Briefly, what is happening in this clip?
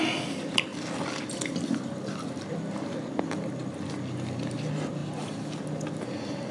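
Close-up wet eating sounds of people eating paratha and chicken curry with their hands: chewing, squishing and tearing flatbread, with scattered short sharp clicks.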